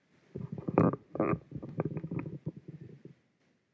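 Muffled rumbling and knocks from a clip-on microphone rubbing against clothing as it is handled. The noise comes in an irregular string of bursts from about half a second in and stops near the end.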